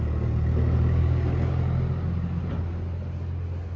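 An engine running at a steady low pitch. It grows a little louder about a second in, then slowly eases off.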